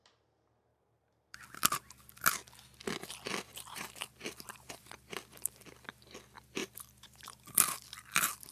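Crunching and chewing of Oreo cookies, close to the microphone, in irregular crackly bites. The chewing starts after about a second and a half of silence.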